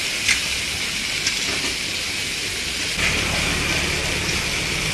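Meat cutlets and patties sizzling on a flat-top griddle, a steady crackling hiss, with two sharp metal clicks in the first two seconds. A low rumble of traffic comes in about three seconds in.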